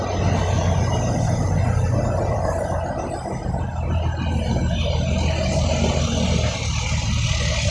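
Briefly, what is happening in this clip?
Diesel engines of heavy trucks running as they pull slowly around a tight bend one after another: a steady low rumble.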